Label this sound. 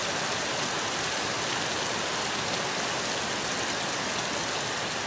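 rain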